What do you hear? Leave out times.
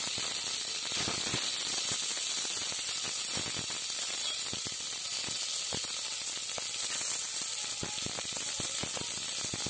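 Vegetables sizzling in hot mustard oil in a steel pressure cooker, with a metal slotted spoon clicking and scraping against the pot as they are stirred.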